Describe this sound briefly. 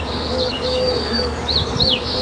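Steady buzzing of a honeybee colony around an open hive being installed.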